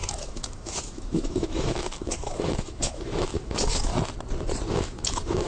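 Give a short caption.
Shaved ice being bitten and chewed, with a dense run of sharp, irregular crunches.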